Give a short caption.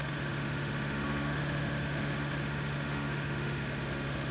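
Portable fire pump engine running hard right after being started.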